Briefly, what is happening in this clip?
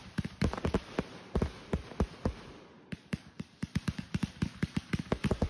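Aerial fireworks firing in rapid volleys: a dense run of sharp shots and bangs.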